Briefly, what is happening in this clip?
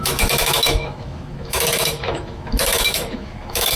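Ratchet wrench tightening a lawn mower's flywheel nut.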